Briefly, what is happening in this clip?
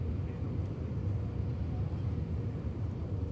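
Airbus A319 cabin noise on final approach: a steady low rumble of engines and airflow heard through the fuselage, with a faint steady tone above it.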